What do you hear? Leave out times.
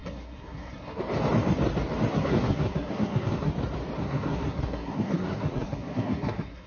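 Electric limited express train (Anpanman-painted Shiokaze) passing close by at speed.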